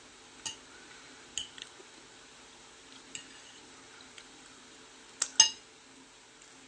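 A metal fork clinking and scraping on a plate several times, loudest as two quick clinks about five and a half seconds in, over a faint steady hum.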